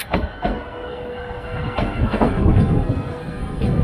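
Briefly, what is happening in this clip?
Alstom Citadis Dualis tram-train running into a station and slowing.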